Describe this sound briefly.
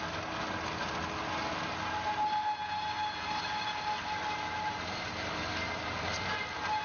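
Truck-mounted core drilling rig running steadily while the drill rod turns in the borehole.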